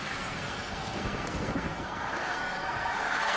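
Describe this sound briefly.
Steady wind rumble on the microphone.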